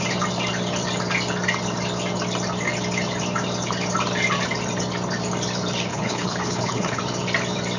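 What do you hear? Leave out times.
Water trickling with small scattered drips over a steady low hum.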